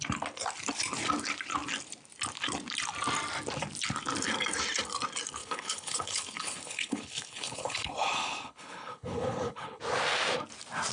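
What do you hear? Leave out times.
Close-miked chewing and wet mouth sounds of someone eating spicy webfoot-octopus fried rice with mayonnaise, dense with small clicks and smacks, with utensils touching the pan.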